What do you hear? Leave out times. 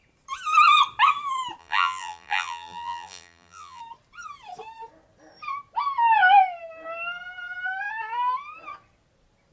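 Puppy whining and crying.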